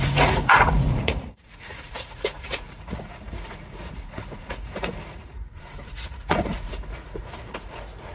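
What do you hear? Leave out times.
Cardboard being handled: rubbing, scraping and tearing.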